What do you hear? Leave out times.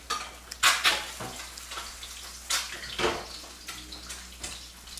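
Cooking clatter from a saucepan and utensils on a gas stove as Chapagetti instant noodles are made: scattered sharp clinks and knocks.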